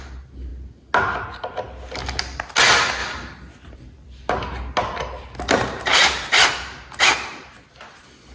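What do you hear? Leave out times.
Hand work on a miter saw's belt drive with a cordless drill: a series of irregular knocks, scrapes and rustles, with a faint low hum underneath.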